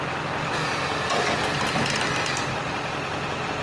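A truck engine idling steadily, with a sharp metal knock about a second in and a short run of rattling clanks after it.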